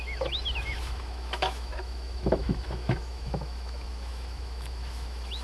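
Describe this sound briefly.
Wooden beehive box and its metal-topped outer cover knocking and bumping as the hive is closed up after an inspection.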